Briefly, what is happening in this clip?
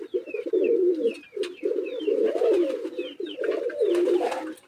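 A flock of domestic pigeons cooing, many low coos overlapping almost without a break. Now and then there are short scratchy noises among them.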